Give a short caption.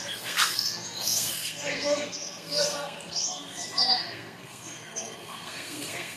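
Birds chirping.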